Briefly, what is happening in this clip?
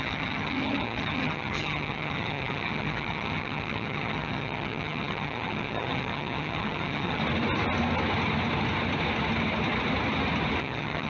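Heavy diesel truck engine running steadily at idle.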